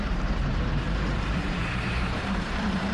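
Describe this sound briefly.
Light-duty Isuzu garbage compactor trucks' diesel engines running at low speed as the trucks drive slowly past in a line.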